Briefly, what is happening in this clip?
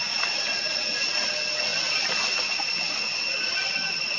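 Steady, high-pitched insect drone, with a few faint chirps here and there.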